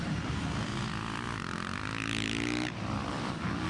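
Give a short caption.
Motocross dirt bikes racing, their engines revving hard: the pitch climbs under throttle and drops away at each shift or throttle chop, with more than one bike heard at once.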